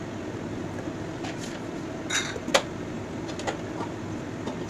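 Rohu fish curry simmering in a pan on a gas burner: a low, steady cooking noise with a few small sharp clicks, the clearest a little under three seconds in.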